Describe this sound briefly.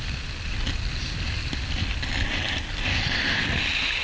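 Wind rushing over an action camera's microphone in paraglider flight.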